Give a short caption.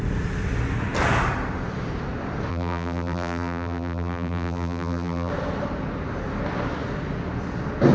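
Ice hockey rink during play.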